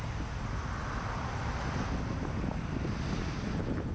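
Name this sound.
wind noise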